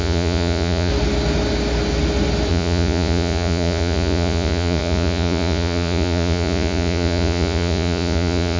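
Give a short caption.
Countertop appliance running: a steady, unchanging motor hum with one clear mid-pitched tone over a low rumble.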